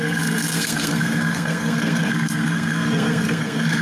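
Off-road buggy engine running steadily at an even pitch as the buggy crawls up a steep bank, with a few short, sharp clicks.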